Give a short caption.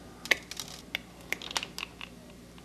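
A hand wire stripper clicking and snipping as it trims the ends of small motor lead wires. The sound is faint and made of irregular sharp clicks.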